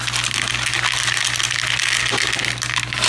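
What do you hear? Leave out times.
Sunflower seeds poured from a plastic bottle into a plastic tub.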